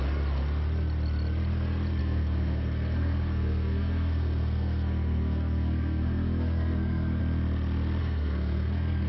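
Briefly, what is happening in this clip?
ATV engine running and revving, its pitch rising and falling again and again.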